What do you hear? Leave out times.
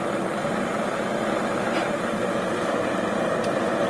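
Homemade 3/4-inch pipe gas burner firing a forge, running with a steady, even roar.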